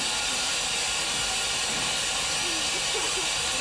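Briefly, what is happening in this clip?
Steady, even hiss of escaping steam from a steam locomotive.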